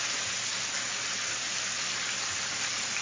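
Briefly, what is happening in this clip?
Butterfish pieces shallow-frying in hot oil in a skillet: a steady, even sizzle, the pieces golden brown and fully cooked. A low steady hum runs underneath.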